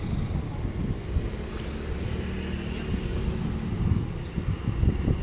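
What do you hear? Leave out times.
Street traffic with scooters passing, under gusts of wind buffeting the phone's microphone.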